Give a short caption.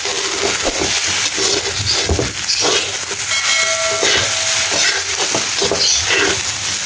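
Fried rice being stir-fried in a steel wok: a metal spatula scrapes and knocks against the pan.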